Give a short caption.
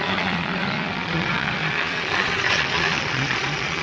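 Steady rushing outdoor background noise, with a faint tune of held notes running underneath.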